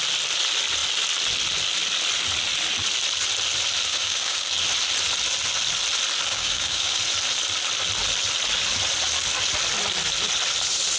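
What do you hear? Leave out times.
Beef rump steaks frying in hot oil in a steel talandara pan.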